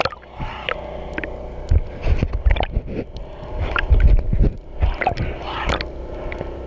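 Snorkeller's camera breaking the water surface with a splash, then underwater sound: gurgling bubbles, scattered sharp clicks and low muffled thumps from swimming down to a mussel-covered net, the thumps loudest around three and a half seconds in.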